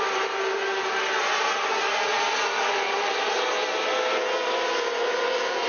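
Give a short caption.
Several micro sprint cars' 600cc motorcycle engines running at high revs as the cars circle the dirt oval, a loud, continuous engine drone whose pitch rises and falls gently as the cars pass and the drivers lift and accelerate.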